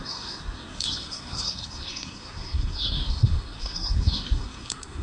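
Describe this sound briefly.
Small birds chirping faintly over and over.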